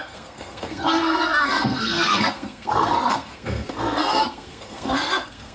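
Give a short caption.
A pen of pigs squealing and grunting at feeding time as feed is poured in among them, in many short calls one after another.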